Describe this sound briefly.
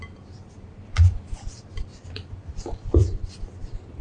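Spatula folding thick lemon pound cake batter in a glass mixing bowl: soft scraping.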